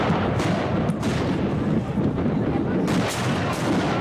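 Black-powder musket fire from many muskets, a dense rolling crackle of overlapping shots with several louder, sharper reports standing out.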